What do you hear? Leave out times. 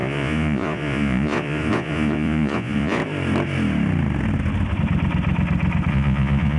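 Yamaha TDM 900's parallel-twin engine running through an aftermarket Creptus exhaust. It idles, is revved up slowly.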